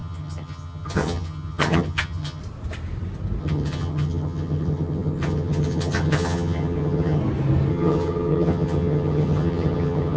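Gotha T57 tram pulling away under power: a steady low electrical hum, then from about a second and a half in a series of clunks and clicks as the driver notches up the crank controller. The low rumble of the traction motors and wheels on the rails grows louder as the tram gathers speed.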